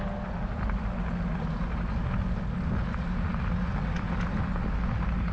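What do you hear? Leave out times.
Motor vehicle engines passing.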